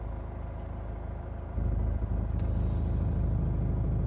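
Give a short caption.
Low, steady rumble of a car heard from inside the cabin.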